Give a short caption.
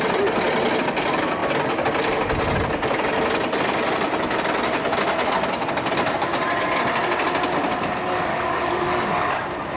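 Pinfari steel roller coaster train running along its track past the camera, a steady rattling rumble of wheels on rail, with riders' and crowd voices mixed in.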